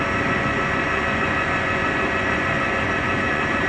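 Steady hum and hiss with several constant high tones; no firework bangs can be heard.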